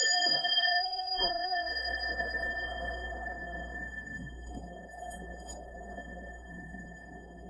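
Small brass singing bowl ringing after one strike with a wooden striker. It gives a clear tone with several higher overtones, which die away first, and the main tone fades slowly over several seconds.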